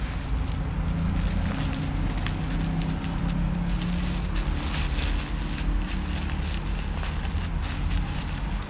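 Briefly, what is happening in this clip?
Bubble wrap crinkling and crackling under pressing, rubbing fingers.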